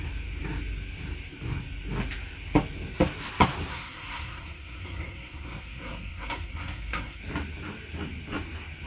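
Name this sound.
pen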